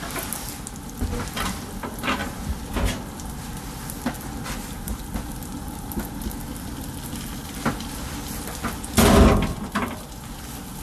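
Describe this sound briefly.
Beaten egg sizzling in a square tamagoyaki pan over a gas flame, a steady frying hiss. A few sharp knocks sound over it.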